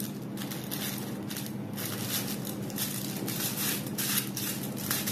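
Aluminium highlight foil crinkling and rustling in the hands in short, irregular strokes as a foil packet is folded over a section of hair, over a faint steady hum.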